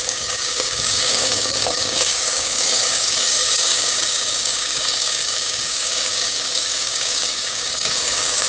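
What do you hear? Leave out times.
Tomato wedges frying in hot oil with scallion and garlic in a stainless steel pot: a steady sizzle.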